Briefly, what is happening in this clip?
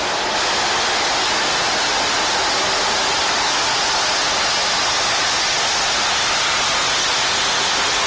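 Sugarcane harvester running.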